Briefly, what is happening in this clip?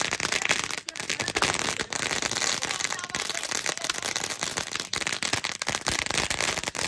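A long-running firecracker going off continuously on the ground: a dense, unbroken crackle of small pops and snaps.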